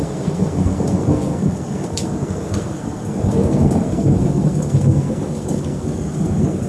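Rolling thunder: a low rumble that breaks in suddenly and swells again about three and a half to four and a half seconds in before easing off.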